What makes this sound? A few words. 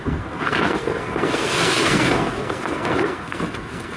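tarp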